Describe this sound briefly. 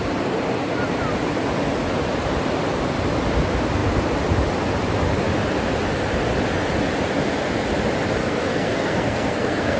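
Steady rushing of a waterfall and its river, an even, unbroken wash of falling and running water.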